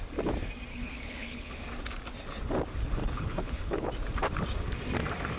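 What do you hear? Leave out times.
Wind rushing over the microphone of a mountain bike riding along a dirt trail, with the rumble of knobby tyres rolling over the ground.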